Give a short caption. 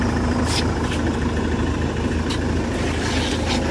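Car engine idling steadily with a low, even hum, and a few faint clicks and ticks over it.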